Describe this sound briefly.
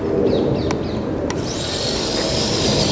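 Electric motor and gearbox of an RC 6x6 scale truck whining in spells as the throttle is worked.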